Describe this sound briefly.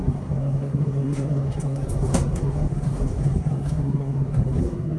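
1960s FIAM hydraulic-roped elevator machinery.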